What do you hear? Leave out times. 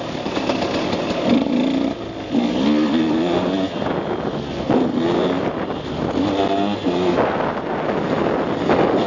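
KTM 150 SX two-stroke dirt bike engine revving up and down under throttle as the bike is ridden hard on a trail.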